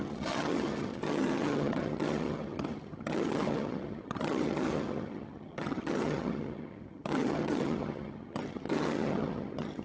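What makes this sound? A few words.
firework cake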